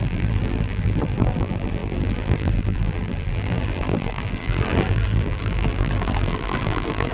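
Wind buffeting an action camera's microphone while a mountain bike rolls down a gravel trail: a steady rumble from the tyres, with many small clicks and rattles from stones and the bike.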